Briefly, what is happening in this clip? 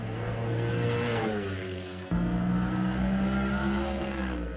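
Sports-prototype race cars passing at high revs on the circuit, several times. Each engine note drops in pitch as the car goes by and steps down through gear changes. It is very loud, "a heck of a lot louder than the modern F1 cars".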